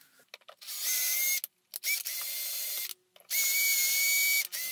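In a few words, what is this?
electric motor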